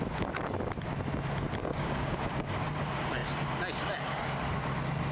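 Wind buffeting the microphone of a camera carried on a moving bicycle riding into a headwind, mixed with road traffic, over a steady low hum. The sound dips briefly just after the start and again near the end.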